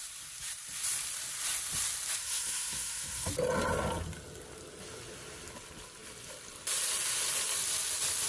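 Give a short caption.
Vegetables and plant-based ground crumbles sizzling in hot oil in a non-stick frying pan as they are stir-fried with a spatula.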